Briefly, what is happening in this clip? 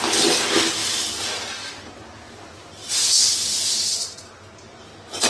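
Puffed rice poured from a steel vessel into a large aluminium pan: a rushing, rustling pour in two spells.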